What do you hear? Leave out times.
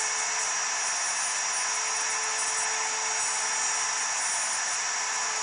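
Mostly Printed CNC's router spindle running at full speed, driving a single-flute end mill through 6061 aluminium plate: a loud, steady high-pitched whine over the continuous hiss of the cut.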